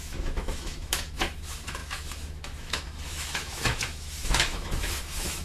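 Paper rustling and crackling in irregular bursts as a printed instruction booklet is handled, opened out and its pages turned.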